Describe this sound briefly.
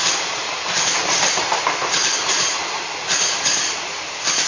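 Long container freight train passing at speed, its wagon wheels clattering on the rails in a steady rhythm over a continuous rushing noise.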